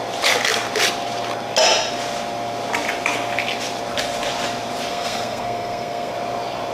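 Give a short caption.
Glassware clinks and plastic taps as a wine glass of water and a tube of effervescent vitamin C tablets are handled on a kitchen counter.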